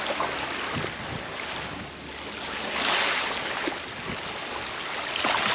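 River water washing at the bank, swelling up twice, with a light rush of wind and a few faint ticks.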